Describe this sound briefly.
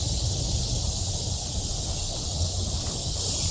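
A steady high-pitched insect chorus, with a low rumble beneath it.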